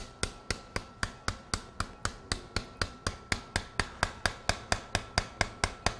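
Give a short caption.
Small metal mallet tapping the handle of an anchor inserter, driving a knotless suture anchor into the bone of the shoulder socket.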